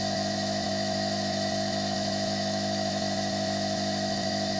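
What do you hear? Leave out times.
No-name ZD-939L hot air rework station blowing at its maximum settings.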